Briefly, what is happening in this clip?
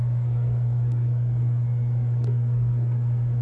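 Steady low hum with a faint hiss underneath, broken only by a few faint clicks.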